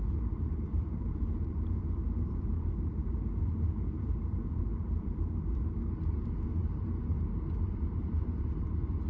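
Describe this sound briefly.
Cabin noise of a Boeing 737-800 taxiing: a steady low rumble from its CFM56-7B engines at low thrust and the airframe rolling along the taxiway, even throughout.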